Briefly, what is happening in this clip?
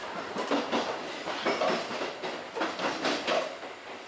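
Tobu 8000 series electric train heard from inside the rear cab of its trailer control car: a steady running rumble with wheels clicking and knocking over rail joints in irregular clusters.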